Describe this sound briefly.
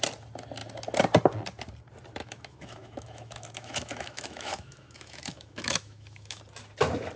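A trading-card hanger box opened and the clear plastic wrapper crinkled and torn off a stack of cards.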